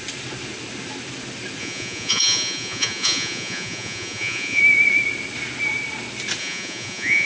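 Steel clamping hardware clinking on a milling machine table, the loudest a ringing clank about two seconds in. It is followed by a person whistling two long, high notes, the second starting near the end.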